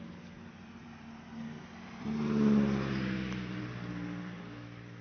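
Motor vehicle engine running steadily. About two seconds in, a vehicle passes close by: the sound swells quickly, is loudest a little before the middle, then fades away.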